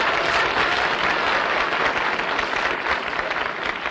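Studio audience laughing and applauding, easing off slightly near the end.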